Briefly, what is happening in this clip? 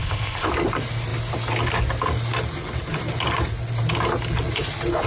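Irregular plastic clicks and rustling as gloved hands handle and fit the ink-tube dampers and plastic fittings on an Epson L810 printer's print head carriage, over a steady low hum.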